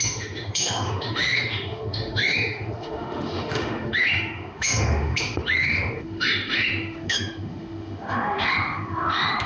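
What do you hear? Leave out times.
Small caged parrots chirping.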